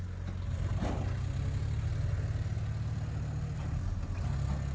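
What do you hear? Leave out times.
John Deere 5045D tractor's three-cylinder diesel engine running steadily while the hydraulic tipping trailer is raised to dump soil.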